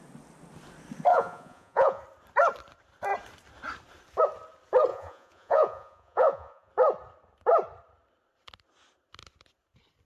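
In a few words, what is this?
dog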